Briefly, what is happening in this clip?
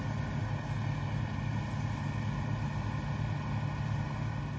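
Bizon Z056 Super combine harvester's SW-400 six-cylinder diesel engine running steadily under load while the machine harvests grain.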